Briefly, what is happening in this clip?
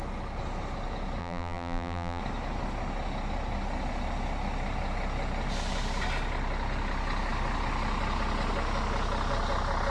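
A vehicle engine running steadily and growing gradually louder.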